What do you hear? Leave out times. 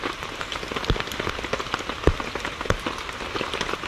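Steady rain pattering down, with a scattering of louder, sharp drop hits landing at irregular intervals.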